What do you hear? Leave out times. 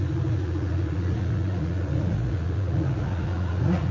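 Koenigsegg Agera RS Naraya's twin-turbo V8 idling with a steady low note, revved in short sharp blips.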